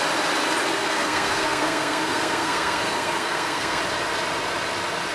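Claas Lexion 440 combine harvester running steadily as it harvests: a dense, even mechanical rush with no clear beat.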